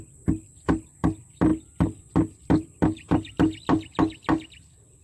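Hand tool working the edge of a plywood board: regular sharp strokes about three a second, each with a short hollow ring from the board, stopping about four seconds in.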